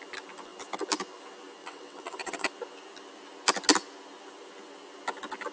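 Typing on a computer keyboard: irregular key clicks in short clusters, the loudest cluster about three and a half seconds in.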